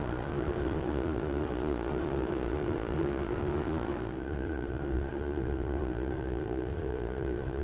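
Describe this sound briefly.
Jet airliner engines running steadily while taxiing: a constant rumble with a steady whine.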